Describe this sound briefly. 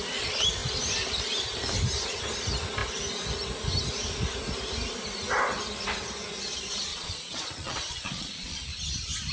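Honeybees buzzing around a hive box entrance, a steady hum that fades and returns, with birds chirping in the background.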